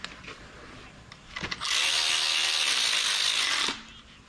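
Cordless electric ratchet running a bolt down into the rear main seal housing: a steady motor whir lasting about two seconds, starting about two seconds in. Light clinks of the tool and bolts come before it.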